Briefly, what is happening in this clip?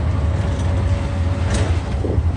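Auto-rickshaw's small engine running steadily as it drives along the road, heard from inside the open passenger cabin, with a couple of brief knocks from the ride.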